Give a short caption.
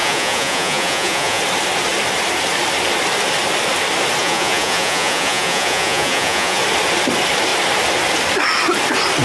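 Steady rain falling on a wet tiled courtyard and potted plants.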